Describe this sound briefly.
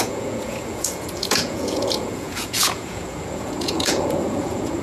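Hands fitting a wing stabilizer onto a car's rear wing upright: rustling handling noise with scattered small clicks.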